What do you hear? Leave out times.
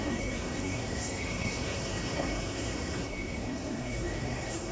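Roll-fed printing machinery running with a steady hum and a steady high whine.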